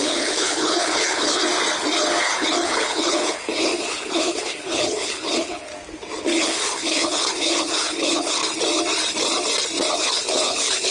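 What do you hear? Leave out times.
Fish sauce sizzling and bubbling hard in melted coconut-sugar caramel in a wok, with a metal ladle stirring and scraping the pan.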